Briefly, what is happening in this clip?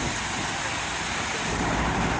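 Fountain jets splashing into a pool: a steady rush of falling water.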